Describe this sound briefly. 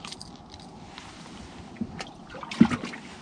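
Scattered clicks and knocks of gear being handled on a boat deck at an open hatch.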